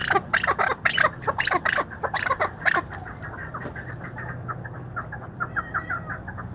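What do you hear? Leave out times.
A chukar partridge calls a rapid series of clucking chuck notes.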